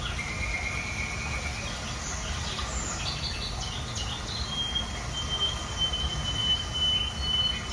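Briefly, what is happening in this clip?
Small birds chirping and trilling.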